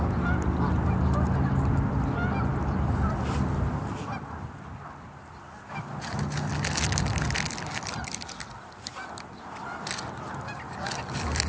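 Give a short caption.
Canada geese honking close by.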